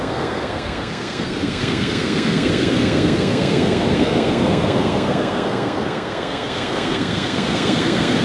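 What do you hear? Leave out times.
Sea surf.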